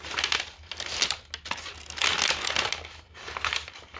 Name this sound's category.
Sound effects > Objects / House appliances